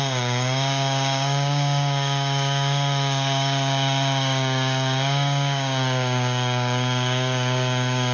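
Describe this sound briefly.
Huztl MS660-clone two-stroke chainsaw running at full throttle under load, milling a cherry log lengthwise.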